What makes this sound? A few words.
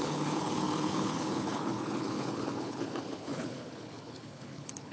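race car engines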